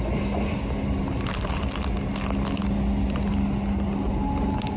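Freight train of box wagons rumbling away into the distance, over a steady low engine drone, with a few sharp clicks from about a second and a half to three seconds in and another near the end.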